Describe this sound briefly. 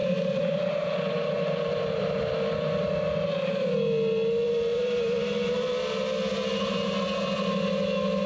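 Five-inch FPV quadcopter's electric motors and propellers whining steadily in cruise.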